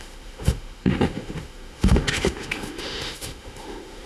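A deck of tarot cards being handled: a few quiet taps and clicks and a brief papery rustle about three seconds in.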